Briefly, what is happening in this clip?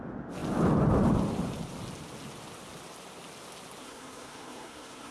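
Staged thunderstorm effect.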